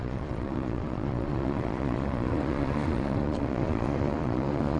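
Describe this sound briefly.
City street traffic running alongside, mixed with the steady low rumble of a bicycle rolling over sidewalk paving.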